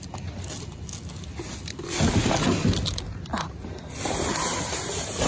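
Handling noise of spiral-bound planners being passed over, then rummaging through plastic-bagged trash and cardboard: rustling and scraping, loudest about two seconds in.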